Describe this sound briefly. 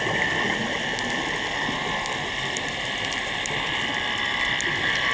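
Underwater ambience picked up by a submerged camera: a steady muffled hiss with scattered faint sharp clicks.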